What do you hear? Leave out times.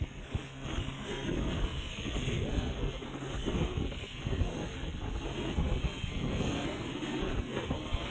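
Wind buffeting the microphone and water rushing and spraying under a knee board towed at speed behind a boat, with a low steady hum through most of it.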